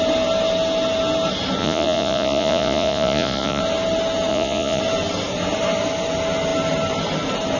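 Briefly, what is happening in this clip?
Automatic cotton lamp wick making machine running.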